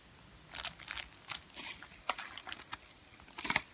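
Clear plastic packaging bag crinkling as a bagged can badge is handled, in short rustles with a louder crackle near the end.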